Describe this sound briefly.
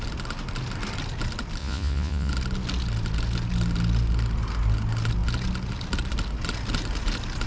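Steady rolling noise of a bicycle ride over brick paving, picked up by the rider's camera.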